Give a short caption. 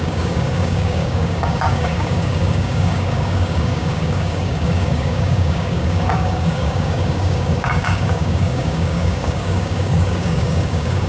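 Butter melting and sizzling gently in a nonstick frying pan on a gas burner, over a steady low rumble. A spatula clicks against the pan a few times.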